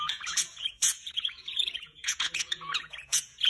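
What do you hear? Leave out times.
Pet budgerigar chattering and warbling.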